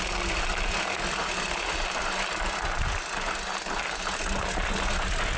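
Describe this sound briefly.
Hardtail mountain bike ridden over rough single track: tyres on dirt, chain and frame rattling.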